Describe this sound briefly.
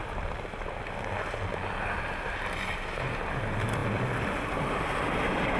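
Jeep Renegade driving on packed snow, its engine and tyres low under wind noise on the microphone.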